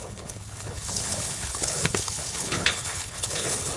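Calves' hooves stepping and shuffling through dry grass and leaves, with a few sharp, irregular knocks.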